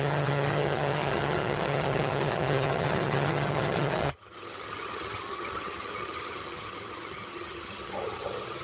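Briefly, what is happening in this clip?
Dense road traffic, with the steady rush of many engines and tyres.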